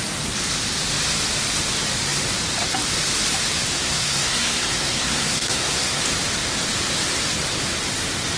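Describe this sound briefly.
Steady background hiss, with a few faint short clicks scattered through it.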